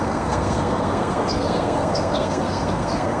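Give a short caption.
Songbirds singing in several long runs of quick, high chirps over a steady background hiss.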